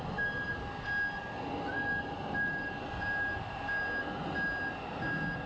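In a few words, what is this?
airliner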